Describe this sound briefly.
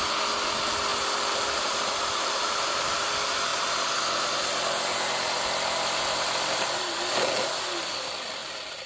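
Cicadas singing.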